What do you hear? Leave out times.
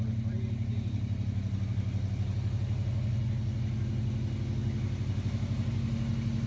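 The 1973 Plymouth Scamp's engine running at a steady idle.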